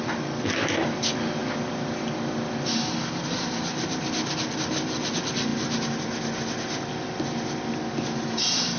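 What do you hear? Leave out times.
Graphite pencil shading on sketchbook paper: soft, scratchy rubbing strokes over a steady low hum.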